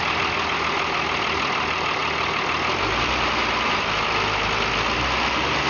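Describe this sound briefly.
Hino FM260TI truck's diesel engine, with a mechanical inline injection pump, running at idle.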